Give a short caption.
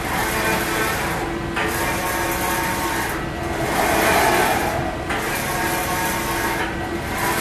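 Print-head carriage of an EXILE Spyder II direct-to-screen printer shuttling across the screen in unidirectional print mode.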